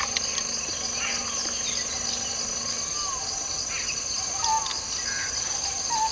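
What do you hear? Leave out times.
Forest ambience: a steady high-pitched insect chorus with several birds calling over it in scattered chirps and falling whistles.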